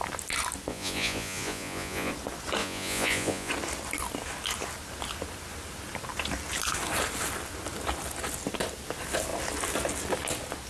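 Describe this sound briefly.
Close-miked chewing and mouth sounds of a person eating a soft chocolate-filled conch bread: bites, wet smacks and lip clicks scattered irregularly throughout.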